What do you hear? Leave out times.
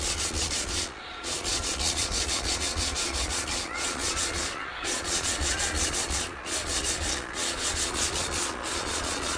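Japanese gyuto kitchen knife being ground on a 400-grit sharpening stone.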